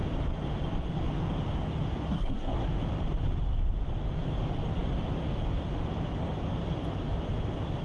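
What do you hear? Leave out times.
Jet engines of a Boeing 767 freighter climbing away after takeoff, their whine falling slowly in pitch.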